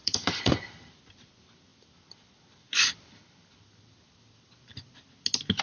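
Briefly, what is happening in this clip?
Scattered clicks of a computer mouse and keyboard.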